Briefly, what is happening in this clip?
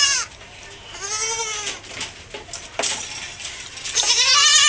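A young goat kid bleating over and over: about eight quavering calls with short pauses between.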